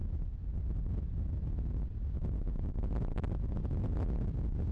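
Strong storm wind buffeting the microphone in a loud, steady low rumble, over heavy surf breaking on the beach, with a harsher gust about three seconds in.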